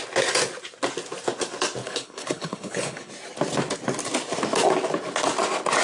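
Cardboard action-figure box being handled and opened by hand: irregular rustling, scraping and sharp clicks of card and packaging, busier in the second half.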